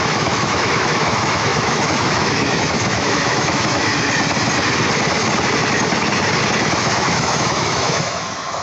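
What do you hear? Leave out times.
WAP-4 electric locomotive's air horn sounding two long blasts.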